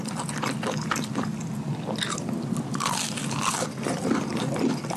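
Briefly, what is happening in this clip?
Close-miked eating of McDonald's chicken nuggets and cheese-sauced fries: crunchy bites and continuous chewing and smacking mouth sounds.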